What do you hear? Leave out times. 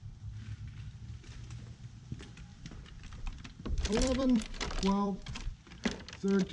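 Plastic water bottles being set one by one into a hard cooler: a string of short knocks, taps and crinkles.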